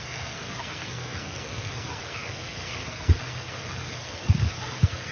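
Steady hiss and hum of a closed-house broiler barn: the ventilation fans running over the faint chatter of a large flock of broiler chickens. A few short low thumps come in the second half.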